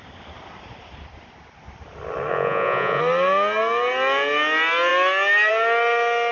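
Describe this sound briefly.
ACA Penetrator-50 rotating tornado siren starting its attack signal.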